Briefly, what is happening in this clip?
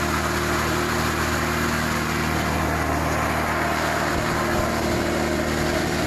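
Rescue hovercraft running steadily: its engine and large rear ducted propeller fan drive the craft off the sand and across the icy lake.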